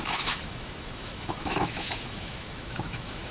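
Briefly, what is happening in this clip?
Paper pages of a ring-bound planner being turned by hand: several faint, soft rustles.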